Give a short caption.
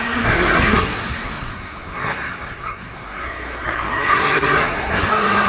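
Motocross bike engine heard from on board, revving hard and dropping back again and again as the rider accelerates and shifts through the gears.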